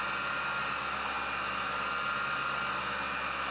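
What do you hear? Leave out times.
Grizzly G0704 CNC mill's spindle and end mill making a continuous side cut in aluminum at 1100 RPM, 0.133-inch width of cut, fed at 6 inches per minute. The sound is a steady, even machining tone with a high ringing pitch that holds constant. The spindle is under load, pulled down to about 1040 RPM.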